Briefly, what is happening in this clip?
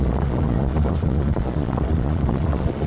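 Van driving along a narrow road.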